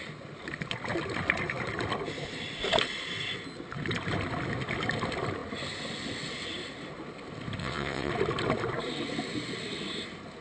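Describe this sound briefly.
Scuba diver breathing underwater through a regulator.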